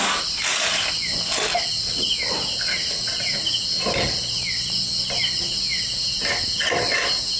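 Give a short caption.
A steady, high-pitched chorus of night insects with many short falling chirps, over scattered metal clicks and knocks from hands and tools working on a motorcycle's rear sprocket and chain.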